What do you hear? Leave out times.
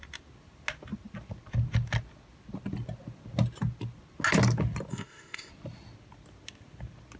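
Scattered small clicks and taps of a precision screwdriver working on the circuit board and metal chassis of a Sony EX999 cassette player as it is taken apart.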